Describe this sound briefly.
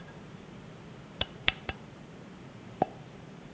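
A small glass cup clinking against the rim of a stainless-steel espresso filter basket as coffee grounds are tapped out of it: sharp clinks with a brief ring, in small groups of two to four, about a dozen in all.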